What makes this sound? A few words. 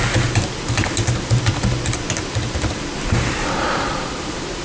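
keyboard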